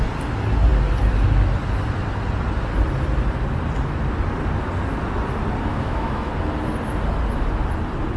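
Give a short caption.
City street traffic noise: a steady rumble of cars and buses going by.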